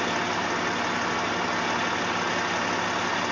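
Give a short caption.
Fire engines idling at the scene: a steady engine hum with several constant whining tones, the mix of tones shifting abruptly a few times.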